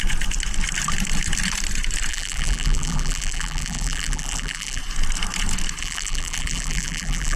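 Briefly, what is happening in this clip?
Underwater sound picked up by an action camera on a rocky reef: dense, irregular crackling clicks over a faint low rush of water.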